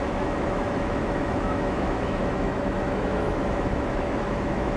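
Steady hum and rumble of a subway train standing at the station, with a constant whining tone held over it.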